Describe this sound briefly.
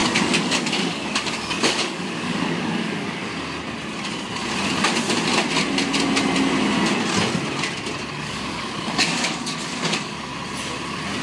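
Automated side-loader garbage truck working its hydraulic lifting arm: the Peterbilt's engine revs up and down to drive the hydraulics, with a whine that rises and falls, while the arm lifts, shakes and sets down a wheeled cart with repeated knocks and clanks.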